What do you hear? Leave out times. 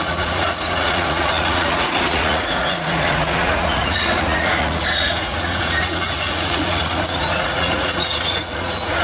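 Shantui SD22 crawler bulldozer at work: its steel tracks squeal and clank steadily over the diesel engine running as it pushes dirt and travels back and forth.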